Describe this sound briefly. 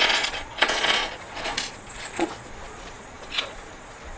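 A plastic bag of sewing-machine accessories crinkling as it is opened and emptied, and small parts (plastic bobbins, metal presser feet, a little screwdriver) clattering onto a table.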